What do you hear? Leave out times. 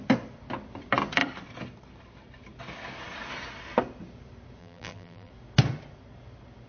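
Glass baking dish clinking and scraping as it is slid onto the rack of a countertop oven.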